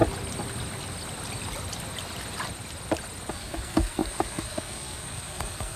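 Horse's hooves clip-clopping as faint, irregular knocks, thickest between about two and a half and four seconds in.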